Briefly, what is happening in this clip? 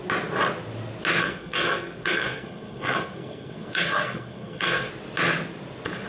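Kitchen knife chopping button mushrooms finely on a plastic cutting board.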